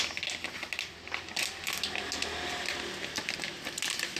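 Plastic packet of crispy-fry batter flour crinkling and tapping as it is shaken out into a plastic box, a quick irregular run of sharp clicks and crackles.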